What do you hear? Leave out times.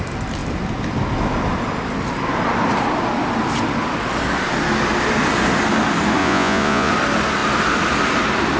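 Road traffic.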